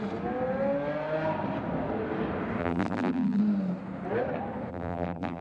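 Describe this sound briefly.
Lamborghini Aventador S Roadster's V12 revving hard as it pulls away, its pitch climbing and dropping again through several pulls and gear changes, with a few sharp cracks in between.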